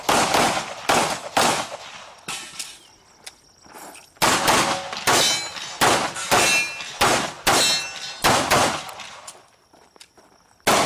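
Handgun fire: strings of rapid pistol shots, about two a second, in three runs separated by pauses of a couple of seconds as the shooter moves between firing positions.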